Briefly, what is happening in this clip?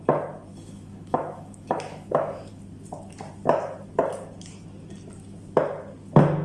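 Soft, sticky sfenj yeast dough being worked by hand in a glass bowl.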